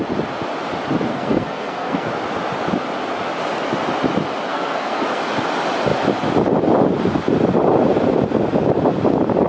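Surf breaking on the beach, with wind buffeting the microphone: a steady rush that swells and eases, then cuts off abruptly near the end.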